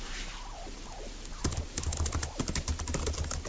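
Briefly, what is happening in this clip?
Typing on a computer keyboard: runs of quick clicking keystrokes with short pauses between them.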